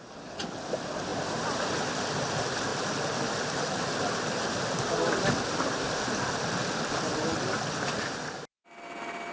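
Steady rushing outdoor noise with faint voices of people among it. It cuts off abruptly about a second before the end, and a quieter ambience with a faint steady hum follows.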